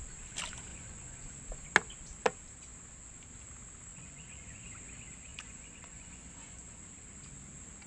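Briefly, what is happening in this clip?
A few sharp knocks and clicks as fishing gear is handled in a wooden canoe.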